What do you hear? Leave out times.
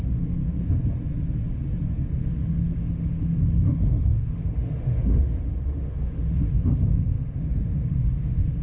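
Diesel train running along the line, heard from the cab as a steady low rumble. Bell-like rings cut through it.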